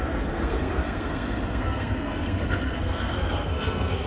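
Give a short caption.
Ilyushin Il-62 airliner's four rear-mounted turbofan engines on final approach.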